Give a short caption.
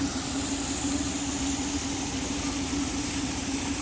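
A steady mechanical hum over a constant hiss.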